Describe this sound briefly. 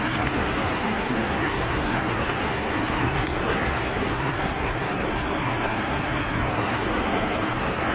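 Whitewater rapids rushing over rocks: a steady, unbroken noise of fast-flowing river water.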